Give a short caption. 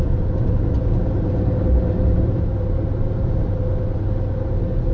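MAN Lion's Coach diesel engine running steadily: an even low rumble with a constant hum and no change in pitch.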